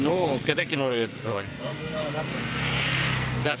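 Motorcycle passing on the road: a steady engine hum whose noise swells about three seconds in and drops off just before the end, with a man's voice over the first second.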